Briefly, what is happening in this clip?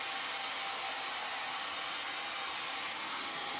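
Handheld hair dryer blowing steadily.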